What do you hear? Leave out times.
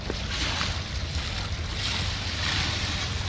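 Wind on the microphone and the wash of river water, over a steady low engine hum from a ship on the river.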